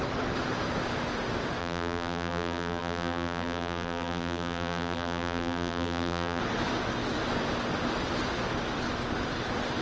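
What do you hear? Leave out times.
Electric motor and propeller of a Bixler 2 foam RC plane running steadily in cruise, heard from an onboard camera with wind rushing over its microphone.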